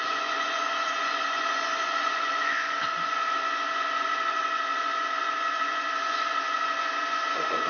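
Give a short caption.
Horizontal milling machine running: a steady mechanical whine made of several held tones over an even hiss.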